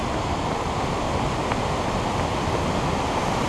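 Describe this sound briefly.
Steady rushing noise from wind buffeting a GoPro's microphone as it runs, mixed with a rushing whitewater creek.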